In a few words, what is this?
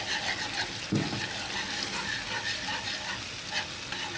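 whisk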